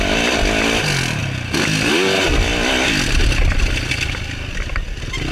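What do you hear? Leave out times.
Yamaha SR500 single-cylinder four-stroke motorcycle being ridden hard, its engine note climbing and dropping over and over as the throttle opens and closes.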